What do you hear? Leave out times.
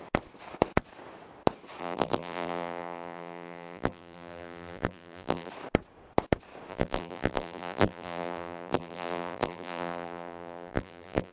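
A 49-shot 500 gram consumer fireworks cake firing.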